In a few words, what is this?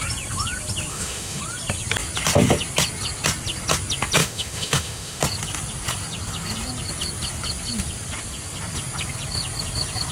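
reed stalks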